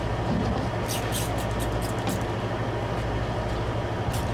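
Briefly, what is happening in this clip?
Hand trigger spray bottle spritzing boiled linseed oil onto an oak strop board.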